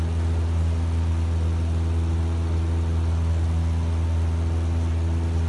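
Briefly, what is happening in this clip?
Cessna 172M's four-cylinder Lycoming O-320 engine and propeller at full takeoff power, a loud, steady low drone heard inside the cabin through the takeoff roll and climb-out.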